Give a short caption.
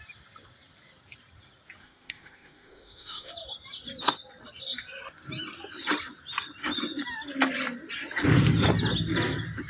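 Small birds chirping and twittering in quick, scattered calls, with many sharp clicks from a calf suckling at a cow's udder.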